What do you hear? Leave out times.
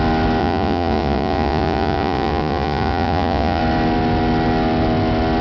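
Jet airliner's engines at climb power heard inside the passenger cabin: a loud steady roar with several steady whining tones over it.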